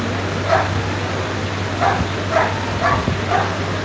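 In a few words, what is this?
dog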